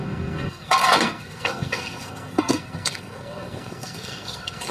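A ladle clinking and stirring in a steel cooking pot of octopus, with a loud short call about a second in and a fainter one a couple of seconds later.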